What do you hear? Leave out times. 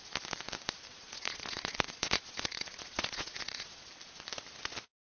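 Fine-tipped pen scratching and ticking across the glittery metallic surface of a silver medallion as a pattern is drawn onto it.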